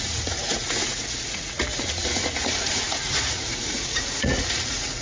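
Disposable plastic gloves crinkling and rubbing over the skin of a raw duck in a glass bowl as it is seasoned: a steady crackly hiss with a few sharp clicks, and one hard thump about three-quarters of the way through.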